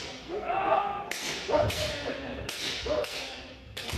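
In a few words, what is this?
shinai strikes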